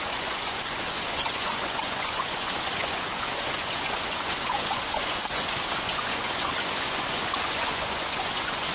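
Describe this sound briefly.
Heavy rain on a tent roof, falling steadily, with scattered louder drop ticks.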